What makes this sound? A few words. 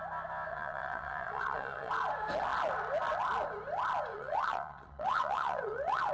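siren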